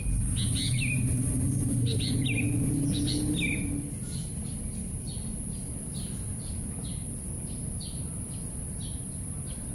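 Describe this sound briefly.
Small birds chirping in short, scattered calls over a steady high-pitched hiss.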